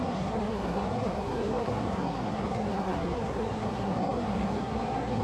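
A steady mechanical hum with two constant tones over an even background noise, unchanging throughout.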